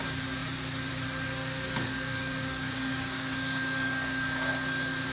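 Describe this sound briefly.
BAK RoofOn R hot-air roofing welder running: a steady blower rush with a constant low hum and a thin high whine, and a few light clicks.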